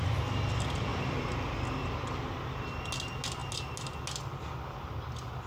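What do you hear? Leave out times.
Metal wire handles of binder clips clicking and clinking as fingers adjust the clips clamping acrylic sheets together.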